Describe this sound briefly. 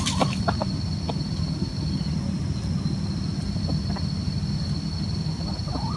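Red junglefowl clucking softly now and then, a few short calls spread through, over a steady high insect drone that breaks off briefly at times.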